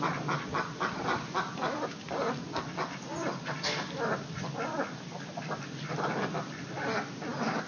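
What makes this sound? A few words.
duck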